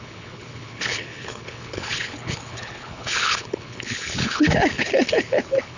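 Water from a garden hose spray nozzle hissing and splashing in short bursts as dogs snap at the jet. About four and a half seconds in there is a quick run of short growls and grunts from a dog.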